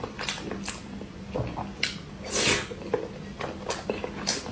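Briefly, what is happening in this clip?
A metal spoon clinking and scraping against a ceramic bowl, some strikes ringing briefly, as boiled eggs are scooped out of liquid. Between the clinks come close-up eating and slurping sounds.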